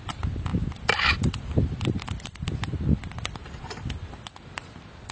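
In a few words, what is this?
campfire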